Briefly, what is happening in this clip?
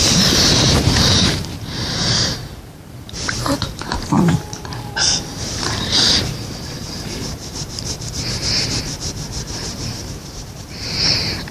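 Small fluffy dog snuffling and breathing in irregular bursts while a hand rubs its fur, with soft rustling of fur and bedding.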